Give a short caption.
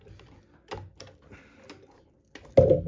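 A few separate sharp clicks and knocks as one-handed bar clamps are released and taken off a scooter wheel.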